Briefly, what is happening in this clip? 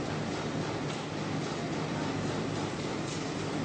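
Steel-fabrication production-line machinery running steadily, with steel channel lengths clattering on the line in a continuous metallic rattle and a few louder clanks.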